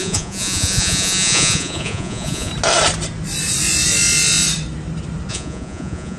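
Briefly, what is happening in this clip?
Thin stainless steel sheet scraping and rattling as it is fed through hand-cranked slip rolls and bent into a curve.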